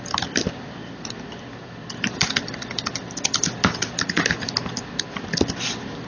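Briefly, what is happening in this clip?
Computer keyboard typing in quick runs of keystrokes.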